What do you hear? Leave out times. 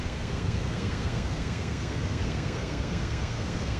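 Steady rush of a rain-swollen mountain stream and small waterfall, mixed with low rumbling wind buffeting the microphone.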